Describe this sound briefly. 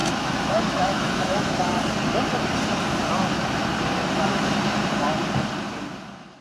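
A vehicle engine running steadily.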